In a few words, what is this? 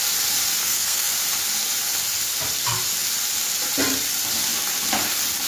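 frying vegetables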